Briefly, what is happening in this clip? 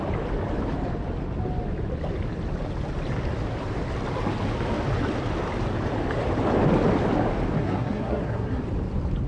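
Wind noise on the microphone over sea water washing against rocks.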